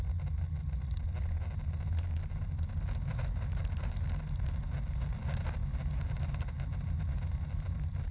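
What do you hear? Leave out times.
Wind buffeting the microphone of a camera riding on a bicycle during a fast road descent: a loud, steady low rumble, with frequent clicks and rattles from the bike on the rough road surface.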